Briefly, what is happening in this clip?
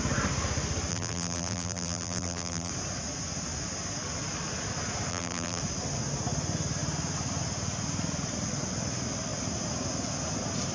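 Steady outdoor background noise: a constant high-pitched hiss over a low rumble.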